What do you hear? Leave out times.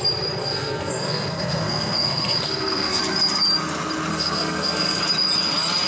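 Tracked grapple skidder at work: its diesel engine runs under a high, steady squeal and gliding squeals from its steel tracks as it drags a log.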